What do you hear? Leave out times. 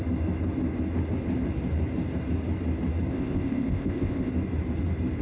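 Train running along the track, a continuous steady rumble of wheels on rails.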